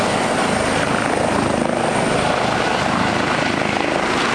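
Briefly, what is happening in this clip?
Airbus EC135 rescue helicopter's turbines and rotors running at takeoff power as it lifts off from a field, hovers and climbs away, steady and loud throughout.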